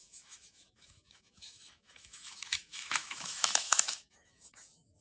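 Glossy catalogue pages rustling and crackling as a page is turned by hand, loudest about three to four seconds in, after a short sharp click at the start.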